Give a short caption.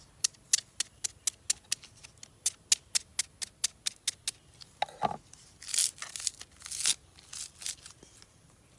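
Folding knife cutting and slicing a green stalk.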